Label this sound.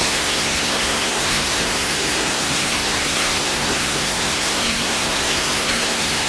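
tape hiss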